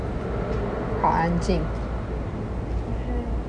Namsan-dong, Geumjeong-gu, Busan, 韩国 - winter night, chatting in the room
recorded from the 4th floor
some street sounds from outside
chatting
대한민국